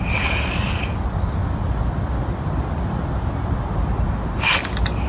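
Insects trilling in one steady high note, with a second, lower buzz in the first second and again near the end. A single sharp click about four and a half seconds in.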